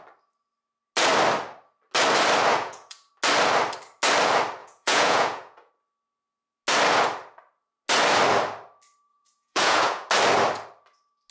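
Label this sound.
rifle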